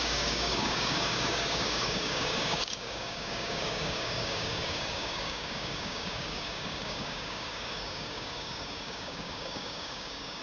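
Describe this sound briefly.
Two coupled Class 172 Turbostar diesel multiple units pulling out at low speed, their underfloor diesel engines running with a low, steady drone over wheel and rail noise.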